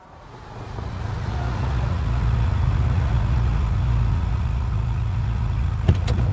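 A convertible sports car's engine grows louder as the car pulls in, then runs steadily with a low hum. A few sharp clicks come near the end, and the sound cuts off suddenly.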